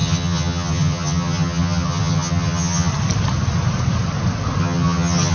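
Steady low outdoor rumble, like distant traffic or wind, with a short high chirp heard three times, a couple of seconds apart.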